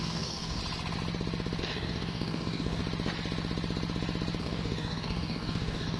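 Belt-driven table circular saw ripping a sengon log lengthwise, over the steady, rapid pulsing of the engine that drives it.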